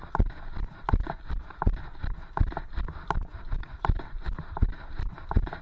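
Running footsteps of running shoes striking wet, slushy pavement in an even stride of nearly three footfalls a second, every other footfall louder.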